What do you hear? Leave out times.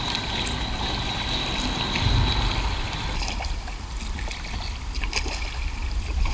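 Kayak on a river.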